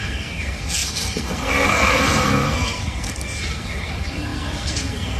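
Greater one-horned (Indian) rhinoceros breathing out through its nostrils at the water surface: one breathy exhale about one and a half seconds in, lasting about a second.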